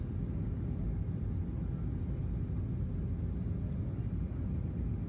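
Steady cabin noise inside an Airbus A319 airliner in flight: a dense low rumble of the jet engines and rushing air, with a faint steady hum.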